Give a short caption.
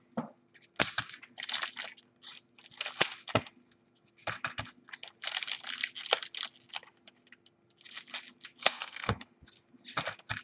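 Trading-card pack wrappers being snipped open with scissors and crinkled, with cards clicking and shuffling as they are handled and stacked, in quick irregular bursts.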